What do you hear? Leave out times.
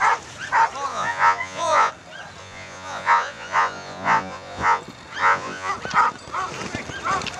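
Sled dogs barking and yipping.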